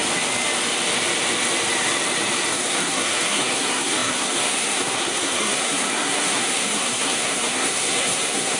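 Combine harvester running steadily while harvesting corn and unloading grain through its auger, heard from inside the cab: a dense, even machine noise with a faint steady hum.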